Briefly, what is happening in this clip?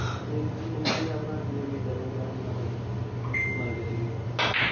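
Pool shot.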